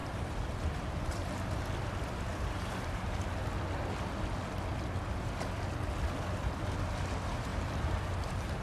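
Steady low drone of a ship's engines, with wind on the microphone and the wash of water.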